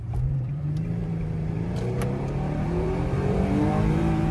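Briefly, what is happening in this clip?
Infiniti G37 sedan's VQ37 V6 accelerating hard from inside the cabin.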